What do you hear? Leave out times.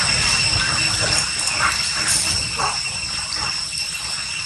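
Insects making a steady high-pitched drone at several pitches.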